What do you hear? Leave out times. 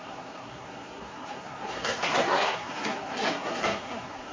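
A grey cat pushing into a cabinet.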